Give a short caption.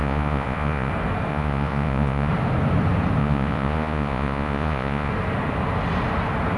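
Steady low rumble of the ro-pax ferry Mecklenburg-Vorpommern's engines and propellers churning the water as it manoeuvres into its berth.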